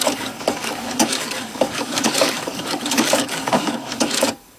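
Domestic electric sewing machine stitching slowly through the end of a woven webbing strap, a needle click at each stitch over a low motor hum, zigzag stitch with a short back stitch. It stops suddenly about four seconds in.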